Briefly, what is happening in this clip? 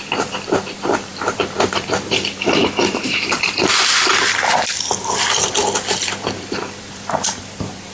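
Utensils clicking and clinking against a bowl as the noodle salad is tossed, in an irregular run of small knocks.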